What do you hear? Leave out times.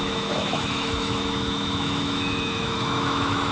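Radio-controlled 1:14.5 scale Liebherr R956 excavator's hydraulic pump and electric motors running with a steady whine as the machine swings and raises its loaded bucket.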